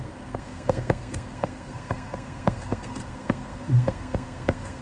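Stylus tip tapping and clicking on a tablet's glass screen during handwriting: light, irregular clicks a few times a second, over a faint steady low hum.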